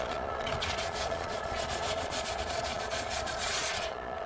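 Metal pizza peel scraping across the floor of a pizza oven as pizzas are slid and turned, a quick run of scrapes about four a second that stops shortly before the end, over a steady hum.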